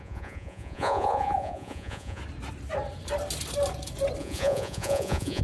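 Dogs vocalizing during rough play: one longer cry about half a second in, then a run of short repeated barks, about two a second, amid scuffling. A sharp thump comes just before the end.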